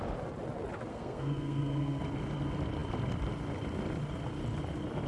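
A vehicle engine runs steadily as the vehicle drives along a rough dirt track, over a low rumble. A steady engine hum settles in about a second in.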